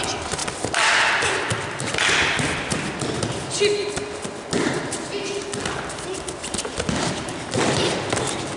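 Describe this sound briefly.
Quick barefoot steps, stamps and thuds on tatami mats from karate footwork drills.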